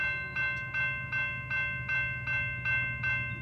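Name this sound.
train horn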